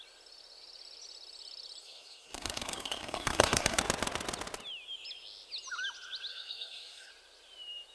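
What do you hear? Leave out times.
Birds calling, with short whistled notes that slide up and down and a fast high trill.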